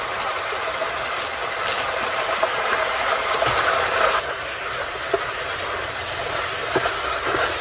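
Beef sizzling in hot oil in a frying pan while being stir-fried: a steady hiss with a few sharp clicks of a utensil against the pan.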